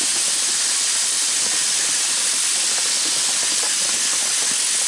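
Sheep-shearing handpiece running steadily as it cuts through a sheep's fleece, a loud, even buzz with a hissy top.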